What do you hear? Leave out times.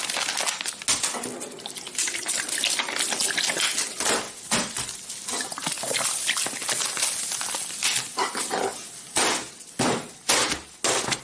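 Laptops and household things being wrecked with flour and blows: a rush of flour being poured onto a laptop.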